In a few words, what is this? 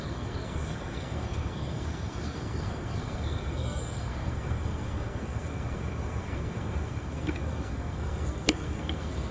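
outdoor ambience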